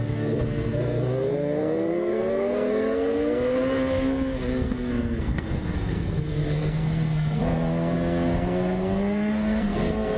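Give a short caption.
2004 Kawasaki ZX-10R's inline-four engine heard onboard at track speed, its revs climbing and dropping again and again through acceleration, gear changes and braking for corners, with a steady rush of wind over the microphone.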